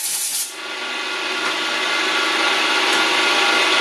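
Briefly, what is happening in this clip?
Vertical milling machine running steadily, its motor and spindle giving a constant hum and whine.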